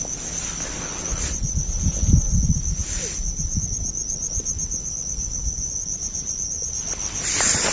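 Insects chirring in a continuous high-pitched, finely pulsing trill, with brief rustling and handling noise near the microphone.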